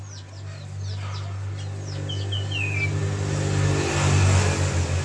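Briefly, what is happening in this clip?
A motor vehicle passing by.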